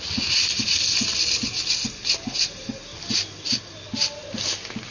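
Cumin seeds sizzling in hot oil in a kadai as they are tempered: a high hiss for about two seconds, then scattered sharp crackling pops as the seeds fry.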